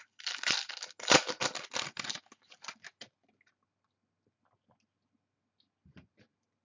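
A foil trading-card pack torn open and crinkled in the hands for about three and a half seconds. Near quiet follows, with a few faint ticks as the cards are handled.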